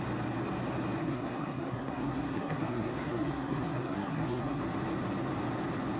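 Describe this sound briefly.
Steady cabin noise of a Boeing 747-400 in flight, heard from a seat beside the wing: the even drone of its GE CF6-80C2 turbofans mixed with the rush of airflow over the fuselage, with a low hum underneath.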